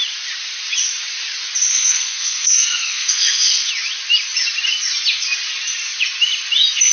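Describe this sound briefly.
Small songbirds chirping and calling: many short, high chirps and arched whistled notes, overlapping and coming thick and fast, over a faint steady high hiss.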